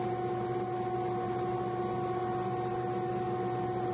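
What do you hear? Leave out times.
Jointer starting up.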